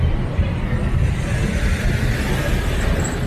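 Street traffic at a busy junction: a steady low rumble of idling motorbikes and cars, with a hissing swell of a passing vehicle building through the second half.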